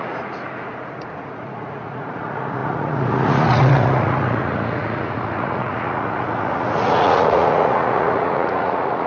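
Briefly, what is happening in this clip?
Vehicle noise: a steady low engine hum.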